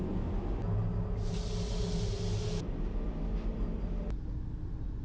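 Steady running rumble of the Vande Bharat Express inside the coach, with a loud hiss lasting just over a second, starting about one and a half seconds in. Near the end the higher part of the noise drops away suddenly.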